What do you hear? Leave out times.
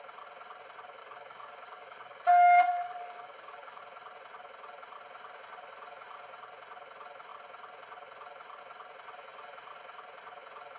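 Sound decoder in a model GWR diesel railcar playing its recorded diesel engine idling steadily.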